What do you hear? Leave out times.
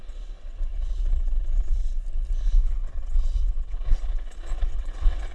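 Skateboard wheels rolling over asphalt and brick paving.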